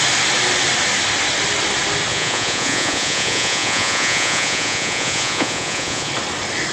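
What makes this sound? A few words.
sizzling pan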